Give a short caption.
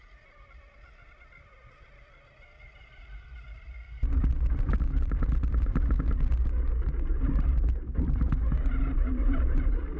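Battery-powered toy Yamaha Raptor ride-on quad driving over rough grass, picked up by a camera mounted on it: a loud rumble with rattles and knocks from the bumps.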